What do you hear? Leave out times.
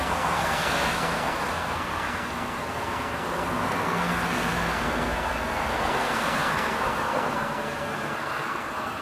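A motor vehicle running close by.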